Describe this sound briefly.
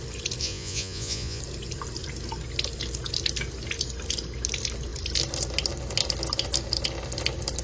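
Kitchen faucet running steadily into a sink, the stream splashing irregularly off a hand as bay leaves are rinsed under it.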